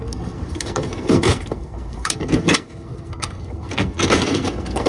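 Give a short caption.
Rummaging through spare contactors and parts boxes: irregular clatter, rustling and knocks of parts being handled.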